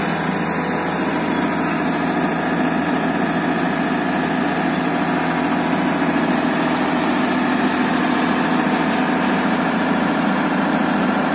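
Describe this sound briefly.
Diesel engine of a Tata Hitachi EX110 crawler excavator running steadily as the machine crawls down off a truck bed.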